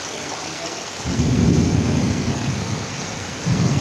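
Heavy rain falling steadily on paving, an even hiss. About a second in a low rumble comes in suddenly and lasts nearly two seconds, and another begins near the end.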